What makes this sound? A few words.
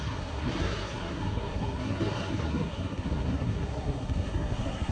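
motorcycle engine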